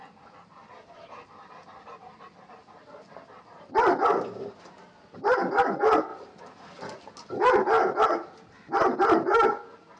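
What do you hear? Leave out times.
Bullmastiff barking in short volleys of several rapid barks each, about six volleys in all.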